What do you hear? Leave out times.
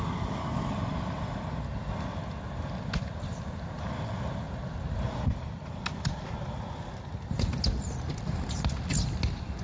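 XM42 handheld flamethrower spraying a stream of burning fuel onto a trash pile, a low steady rushing rumble.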